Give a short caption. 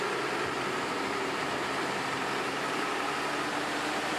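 Case tractor's diesel engine running steadily under load while pulling a reversible plough through stubble.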